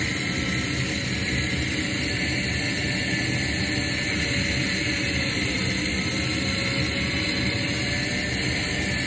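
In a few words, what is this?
pepper grinder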